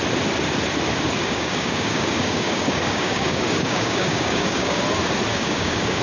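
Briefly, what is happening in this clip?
Cold lahar floodwater from Semeru, a fast muddy torrent carrying sand and rocks, rushing with a steady loud roar as a fresh, larger surge comes down.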